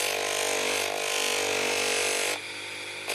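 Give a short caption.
Electric motor-driven 400-grit sanding wheel running steadily while a wooden full-tang knife handle, steel tang edges included, is pressed against it in several passes, with a rasping grind.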